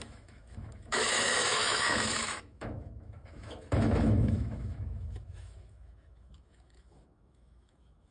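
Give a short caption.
Cordless 6-inch mini chainsaw cutting into a log: a few short trigger bursts, some dying away as the chain coasts.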